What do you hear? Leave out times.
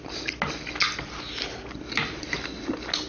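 Close-miked eating of ramen: noodles slurped in several short noisy rushes, with chewing and small sharp clicks between them.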